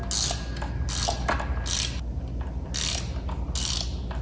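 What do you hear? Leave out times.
Socket ratchet wrench clicking in runs of short strokes, with brief pauses between runs, as bolts on a motorcycle flyscreen mount are snugged down after being set finger tight.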